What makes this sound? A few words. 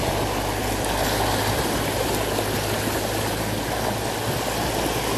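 sea waves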